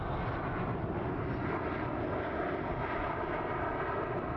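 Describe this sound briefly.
Boeing 737-200's Pratt & Whitney JT8D turbofans during landing rollout: a loud, steady roar.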